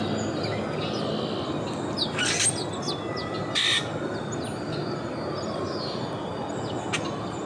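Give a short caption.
Songbirds calling.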